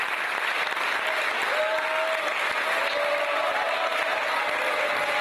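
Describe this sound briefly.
Audience applauding steadily.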